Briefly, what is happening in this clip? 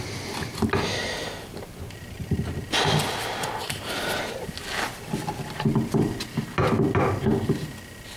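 Hand tools clicking, knocking and scraping against a Honda HRT216 lawnmower transmission case as its RTV-sealed halves are pried apart.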